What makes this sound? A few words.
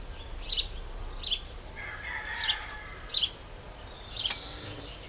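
birds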